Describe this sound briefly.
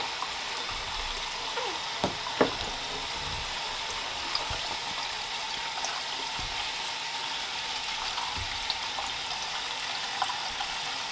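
Bathroom sink tap running steadily into the basin while hands rub shampoo into a child's wet hair, with small wet rubbing sounds.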